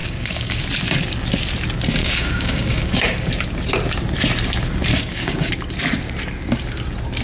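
Plastic spoon stirring a chunky oxtail, potato and carrot stew in a slow cooker lined with a plastic bag: irregular wet clicks and scrapes as the chunks knock together, with the liner crinkling.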